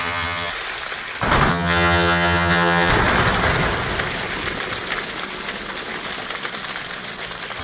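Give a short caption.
A choir's body-percussion rainstorm: a steady, rain-like hiss of many hands rubbing, clapping and slapping legs, slowly fading.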